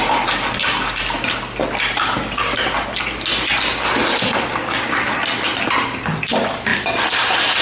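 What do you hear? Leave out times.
Chopsticks clicking and scraping against ceramic bowls as two people eat quickly, with bursts of slurping and chewing as food is shovelled from bowls held to the mouth.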